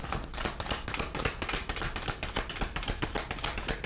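Tarot deck being shuffled by hand: a rapid, uneven run of soft card-on-card clicks.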